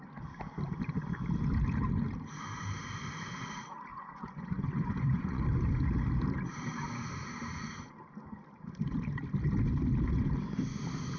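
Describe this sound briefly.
Scuba diver breathing through a demand regulator underwater: a short hiss of inhaled air through the regulator.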